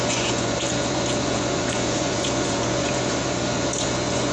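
Air conditioner running with a steady, very noisy hum and hiss, with a few faint clicks over it.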